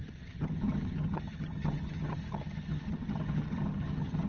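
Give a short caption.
Electric sidecar motorcycle running at speed, heard from a camera mounted on it: loud wind rush on the microphone with a steady motor whine.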